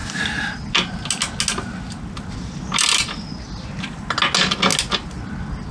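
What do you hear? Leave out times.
Metal hand tools clicking and clinking in short scattered bursts: a socket wrench being fitted and worked on the bolts of an outboard's lower engine mount.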